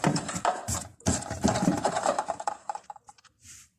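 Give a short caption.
Plastic drink sachets and foil packets rustling and crinkling as they are handled and packed into a plastic basket on a cupboard shelf, with knocks as boxes and packets are set down.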